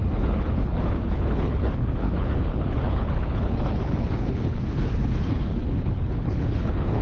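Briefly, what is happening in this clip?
Steady, loud wind rush buffeting the microphone of a camera on a motorcycle riding at road speed.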